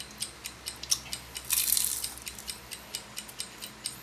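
Close-up chewing of crisp, hard fried pork spring rolls (lumpiang shanghai): a quick run of small crunches and clicks, with a louder burst of noise about two seconds in.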